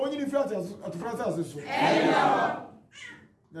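A man's voice in short, excited chanted phrases, then a loud, hoarse, drawn-out cry about two seconds in.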